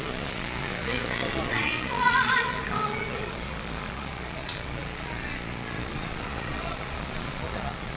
Zhongzheng St., 羅東鎮仁和里 - traditional market
Walking through the traditional market, Traffic Sound
Sony PCM D50+ Soundman OKM II
Luodong Township, Yilan County, Taiwan, 1 July 2014, 10:37